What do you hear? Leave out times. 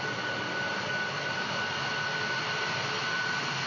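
Lockheed Martin F-22 Raptor's twin Pratt & Whitney F119 turbofan engines running at taxi power.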